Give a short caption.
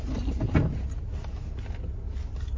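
A few short rustles and handling noises from eating chicken wings out of a cardboard takeout box, over a steady low hum in the car's cabin.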